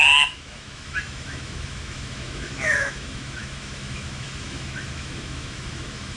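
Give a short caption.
Bird calls.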